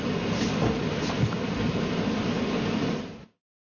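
EnviroKlenz air purifier fan running steadily with a couple of light knocks in the first second and a half; the sound cuts off suddenly about three and a half seconds in.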